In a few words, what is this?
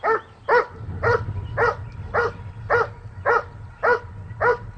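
dog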